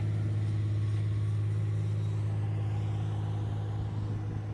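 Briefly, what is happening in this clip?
Large John Deere tractor engine running steadily under load while pulling a seedbed cultivator with rollers through dry soil, the hiss and rattle of the implement working the ground mixed in. It grows louder as the tractor passes close.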